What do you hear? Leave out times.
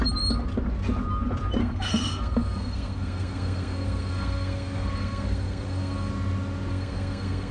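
Excavator's diesel engine running steadily with its hydraulics working, heard from inside the cab.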